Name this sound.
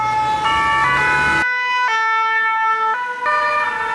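siren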